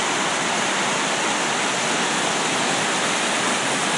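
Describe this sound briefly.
Muddy flash-flood runoff rushing down a desert wash: a steady rushing of water.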